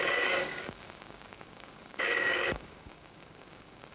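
Black rotary-dial desk telephone's bell ringing: one ring ends about a second in, and a second, shorter ring follows about two seconds in.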